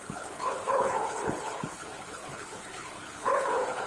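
Marker pen writing on a whiteboard: faint scratching and small taps of the felt tip, with two slightly louder squeaky strokes, one about a second in and one near the end.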